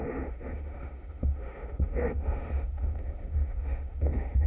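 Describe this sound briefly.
Muffled water sloshing around a submerged camera housing, with a heavy low rumble and scattered sharp knocks.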